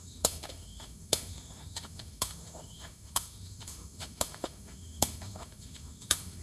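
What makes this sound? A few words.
takraw ball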